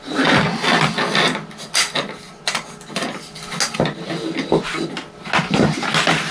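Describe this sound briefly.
Handling noise: rustling and scraping as a rubber band is worked around a small block of balsa wood.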